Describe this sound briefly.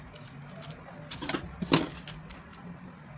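Scissors snipping card paper, with small scattered clicks of paper handling.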